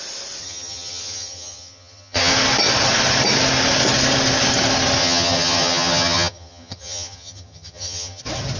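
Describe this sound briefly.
Stick (arc) welding the joint of a bent steel pipe ring.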